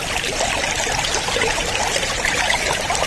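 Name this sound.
stream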